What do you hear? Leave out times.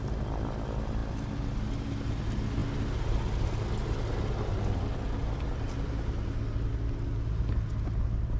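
Steady low outdoor rumble with scattered footstep clicks on grass and pavement.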